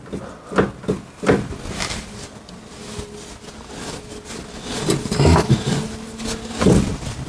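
Scattered light clicks and knocks of hands working at a motorcycle's rear wheel and brake as the freshly pumped-up rear brake is tested, with a sharper click near the end. A faint steady hum sits under the middle of it.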